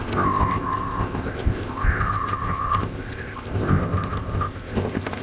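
Two-stroke enduro motorcycle engine revving in three short bursts, each a held high note, over a steady rumbling noise.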